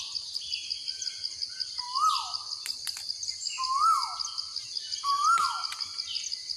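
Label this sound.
bird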